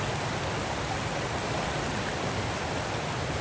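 Steady rush of a shallow, rocky mountain stream, its sound growing a little brighter a moment in.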